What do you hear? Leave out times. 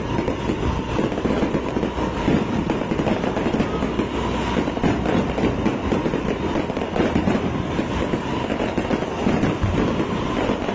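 Fireworks barrage: a dense, continuous crackle and popping of many bursts overlapping with no break.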